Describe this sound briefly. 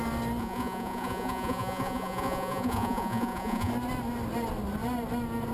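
Renault Clio R3 Maxi rally car's 2.0-litre four-cylinder engine heard from inside the cabin, running hard at high revs.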